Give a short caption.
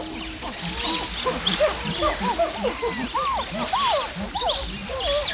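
Chimpanzees vocalizing: many short squeaks and whimpers, each rising and falling in pitch, overlapping one another.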